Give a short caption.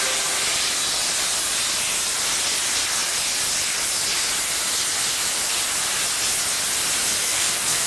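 BR Rebuilt Merchant Navy class steam locomotive No 35028 Clan Line letting off steam, a steady loud hiss that goes on unbroken.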